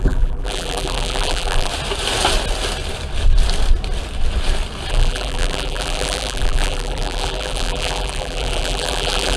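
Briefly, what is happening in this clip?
Cardboard box being opened and handled, with scattered light knocks and scrapes.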